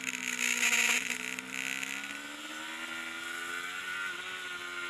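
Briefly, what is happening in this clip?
Kawasaki ZXR400 racing motorcycle's four-cylinder engine at race pace, held high in the revs.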